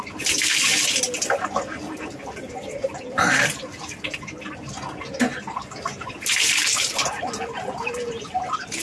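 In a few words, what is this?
water splashing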